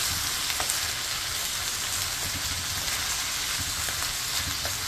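Sliced onions sizzling steadily as they fry in hot oil in a metal kadhai over a high flame, with a few light knocks of a wooden spatula stirring them.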